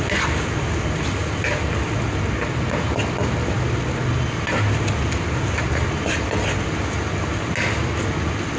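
Wooden spatula stirring a cream sauce in a nonstick wok, with scattered light knocks and scrapes against the pan over a faint steady hiss.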